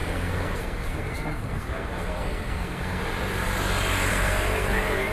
Jinzhou St., Taipei City - walking in the Street
walking in the Street, Pedestrian, Traffic Sound, Motorcycle sound
Binaural recordings
Zoom H4n+ Soundman OKM II
15 February, 17:57